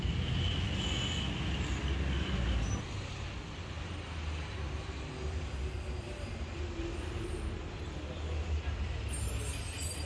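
Road traffic: a steady low rumble of passing vehicles, with some high-pitched noise near the end.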